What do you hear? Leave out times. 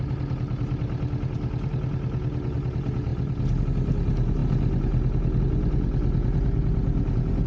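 Motorcycle engine running as the bike rides at low speed.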